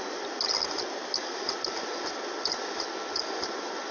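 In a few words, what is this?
background noise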